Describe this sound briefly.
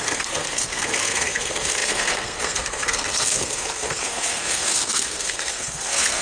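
WPL B-1 1:16 RC military truck driving over dry leaves, twigs, pine needles and gravel: the tyres crunch and the plastic body and chassis rattle, with repeated louder bursts of crunching as it climbs over the rough ground.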